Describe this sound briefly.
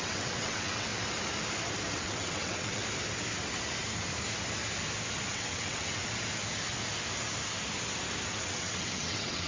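Steady loud rushing noise throughout.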